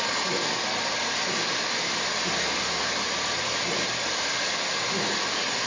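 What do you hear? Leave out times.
Steady whooshing noise like a running electric fan, with a faint hum.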